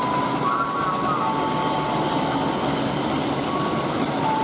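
CC201 diesel-electric locomotive rolling past at low speed hauling a rake of passenger coaches: steady engine and wheel-on-rail rumble, with thin squeals from the wheels that hold a pitch and then step to a new one.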